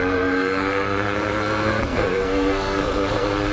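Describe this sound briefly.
Wolf GB08 Thunder 1150 cc race prototype engine at full throttle, its pitch climbing and dropping again and again as it shifts up through the gears.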